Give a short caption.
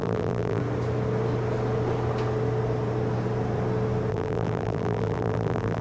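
Steady mechanical hum and hiss with a faint steady tone above it and a couple of faint ticks; no bird calls.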